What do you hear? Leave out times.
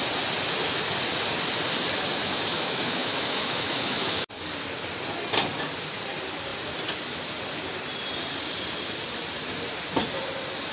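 Very heavy rain falling in a steady hiss, broken off briefly at a few points.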